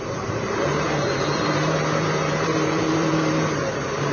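An engine running steadily: a low, even hum comes in about a second in, over a constant hiss.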